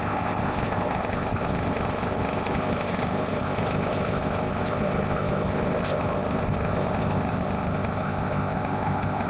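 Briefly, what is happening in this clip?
Diesel-electric locomotive (CC203) running as it hauls a rake of tank wagons past on the next track, mixed with the rumble of trains rolling.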